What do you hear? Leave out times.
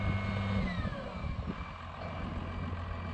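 Farm tractor engine running under load.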